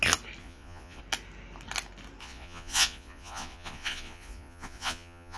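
Pit bull chewing a dried pig ear: irregular crisp crunches and cracks, roughly one or two a second, the loudest near the start and about three seconds in.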